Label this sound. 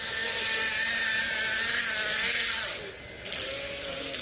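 RC boat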